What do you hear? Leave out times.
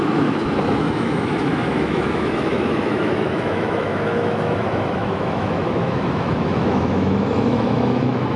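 Heavy trucks driving past one after another, their diesel engines and tyres making a steady din.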